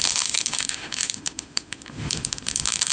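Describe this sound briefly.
Foil wrapper of a Pokémon GO trading-card booster pack crinkling and tearing as it is torn open by hand.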